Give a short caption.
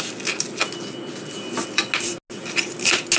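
Chef's knife chopping celery on a plastic cutting board: a long, quick, even run of blade knocks, broken by a couple of brief pauses.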